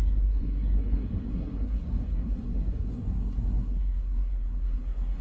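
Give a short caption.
Car engine and road noise heard from inside the cabin while driving through town streets.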